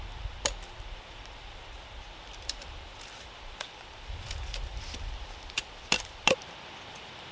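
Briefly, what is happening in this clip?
Small hatchet chopping and trimming a green wooden stick against a log.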